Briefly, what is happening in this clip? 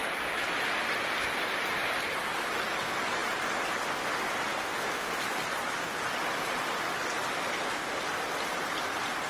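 Steady rain falling on wet pebbles, puddled gravel and paving slabs: an even, unbroken hiss.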